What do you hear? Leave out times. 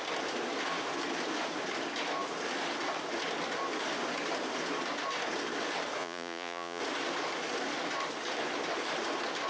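Two office copiers' automatic document feeders running together, pulling sheets through for double-sided scanning: one is a reversing auto-duplex feeder that flips each page, the other a single-pass feeder that scans both sides at once. The sound is a steady mechanical whir with a dense run of rapid, irregular clicks and paper rustle as the pages feed.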